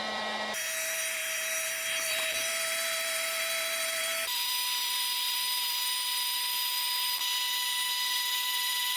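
Chicago Electric heat gun running steadily: a fan whine over a hiss of blown air. The whine steps up in pitch about halfway through.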